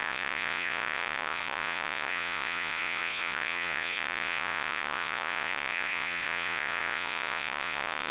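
Steady rushing of wind and water heard from on board a Solo sailing dinghy under way in choppy water.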